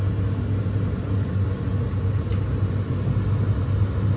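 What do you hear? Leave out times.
Gujiya deep-frying in hot oil in a steel kadhai: a steady sizzle over a steady low rumble, with a few light clicks of a slotted spoon against the pan.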